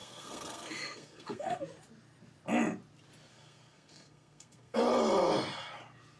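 A man noisily clearing his sinuses and throat: a long nasal snort at the start, a short sharp burst about two and a half seconds in, and a loud, drawn-out throat-clearing hawk about four and a half seconds in.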